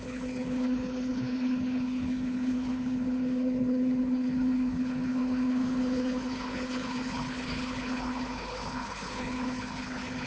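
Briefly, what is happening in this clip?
Compact tractor running with an Agrofab Thar 200-litre air-blast sprayer's fan blowing out mist: a steady mechanical drone with a strong, even-pitched hum.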